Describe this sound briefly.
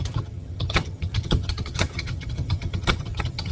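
Typing on a computer keyboard: irregular key clicks in short runs with pauses between them, over a low steady hum.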